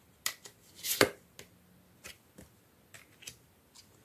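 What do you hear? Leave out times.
Tarot cards being drawn from the deck and laid down on the spread: a few soft card flicks and slaps.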